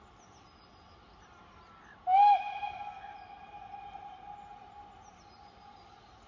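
Steam locomotive whistle giving one short blast, its single note scooping up in pitch as it opens, then dying away over a few seconds.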